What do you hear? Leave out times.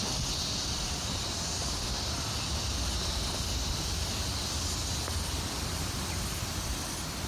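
Steady, high-pitched chorus of insects droning in the surrounding tropical vegetation, with a low rumble underneath.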